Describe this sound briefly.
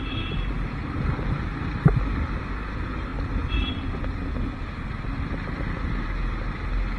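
Motorcycle riding through city traffic: a steady low engine and road rumble with wind on the microphone.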